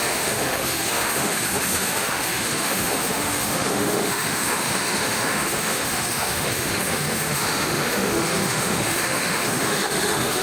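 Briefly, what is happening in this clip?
Pressure washer's high-pressure water jet spraying a truck trailer's fabric curtain side and its wheels: a steady hiss of spray and splashing water.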